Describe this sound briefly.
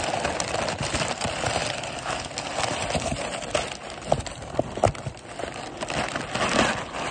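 Crumpled brown kraft packing paper crinkling and rustling as hands pull it out of a cardboard shipping box, with many sharp crackles.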